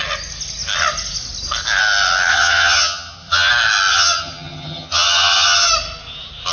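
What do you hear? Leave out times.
Koala screaming from high in a gum tree.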